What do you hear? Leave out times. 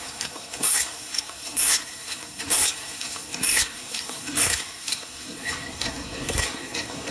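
Paper cup forming machine running.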